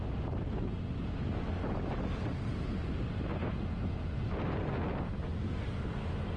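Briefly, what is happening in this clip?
Wind noise on the action-camera microphone over the steady running of a TVS Ntorq 125 scooter's single-cylinder engine at cruising speed, with a few brief swells of noise along the way.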